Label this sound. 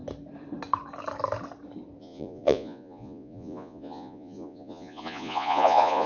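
pouring tea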